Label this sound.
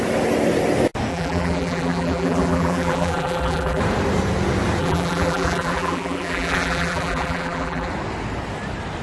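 wind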